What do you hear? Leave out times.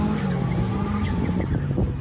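Drift cars' engines revving, the pitch rising and falling as they pass along the circuit.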